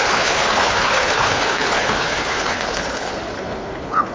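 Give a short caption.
Audience applauding.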